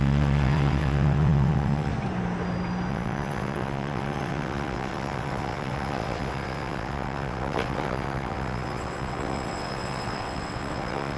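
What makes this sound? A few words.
tow truck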